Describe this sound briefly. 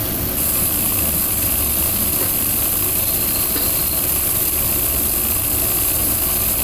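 Inside the cabin of a KiHa 40 diesel railcar: the diesel engine running steadily under the train's running noise as it slows to a crawl beside a station platform.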